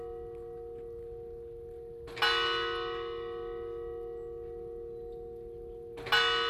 傅鐘, National Taiwan University - Bell
At the university, Bell
Zhoushan Rd, 傅鐘